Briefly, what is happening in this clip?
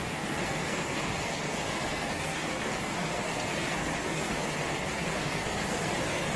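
Steady rain falling on garden plants and puddled ground, an even hiss with no single sound standing out.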